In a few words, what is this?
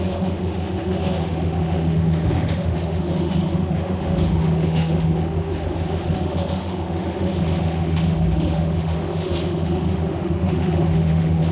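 engine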